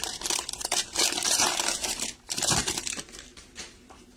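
The foil wrapper of a Donruss football card pack crinkling as it is torn open by hand, in a run of quick bursts that die away about three seconds in.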